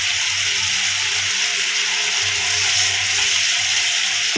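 Thick onion-tomato and curd masala sizzling steadily in a frying pan as a wooden spatula stirs it, the gravy being fried down until the oil separates.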